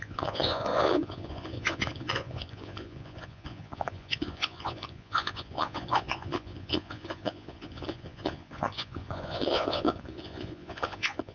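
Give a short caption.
Close-miked mouth sounds of a person eating chicken soto with chicken feet and glass noodles: wet chewing and biting with many small clicks, and a few louder bursts about a quarter and half way through.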